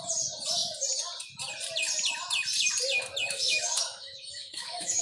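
Small birds chirping, including a quick run of about eight short falling notes from about a second in, with one light knock about three and a half seconds in.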